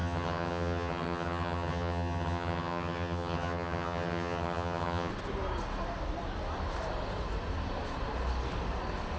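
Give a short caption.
Busy city street ambience under an elevated rail line.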